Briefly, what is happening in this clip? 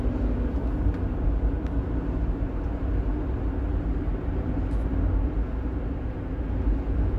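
Road and engine noise heard from inside a moving shuttle van's cabin: a steady low rumble with a faint hum, and a few faint ticks.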